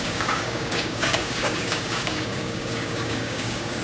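A few faint rustles of a stack of printed paper sheets being handled, over a steady room hum.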